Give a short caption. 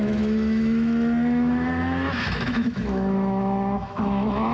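A man imitating a car engine with his mouth into a microphone, amplified over a stage PA: the engine note climbs and drops in pitch several times like revs and gear changes.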